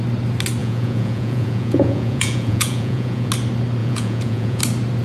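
PVC pipe rolling pin worked back and forth over a clay slab on canvas: irregular light clicks and knocks, with two louder knocks about one and a half seconds in and near the end, over a steady low hum.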